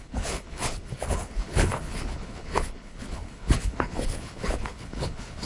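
Horse's hooves crunching on a snow-covered road: a steady run of hoofbeats, with a louder thump about once a second.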